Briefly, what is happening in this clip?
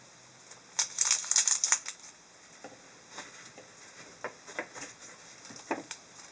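Trading-card pack wrapper crinkling and crackling as it is handled and torn open.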